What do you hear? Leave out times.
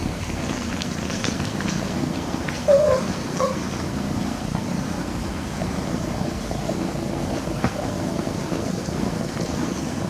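Domestic cats purring steadily, a mother cat with her kittens.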